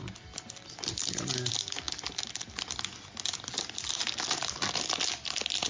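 Plastic foil wrapper of a football trading-card pack being torn open and crinkled in the hands, a dense run of sharp crackles from about half a second in.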